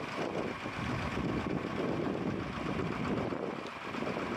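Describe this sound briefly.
The Detroit Diesel 8.2-litre V8 diesel engine of a 1983 Ford LN700 truck running steadily.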